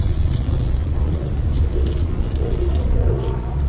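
Small metal spatula scraping and tapping against a miniature brass pan as diced vegetables are pushed out into a steel bowl: faint light clicks over a steady low hum.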